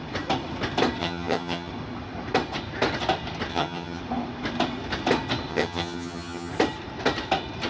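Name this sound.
train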